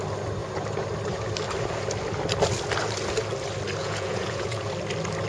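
Jet ski engine idling with a steady low hum, with water slapping and splashing in short bursts against the hull.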